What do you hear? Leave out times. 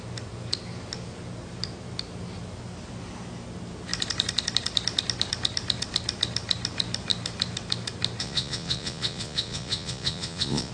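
Model Stirling hot-air engine ticking lightly as its flywheel turns.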